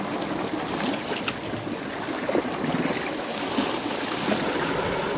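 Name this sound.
sea waves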